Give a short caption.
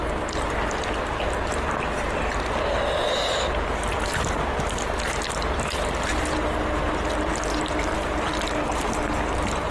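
Close-up eating sounds: mouth chewing rice and curry, with fingers squishing and mixing wet rice on a steel plate, giving many small wet clicks.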